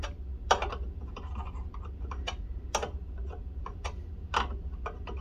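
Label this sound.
wrench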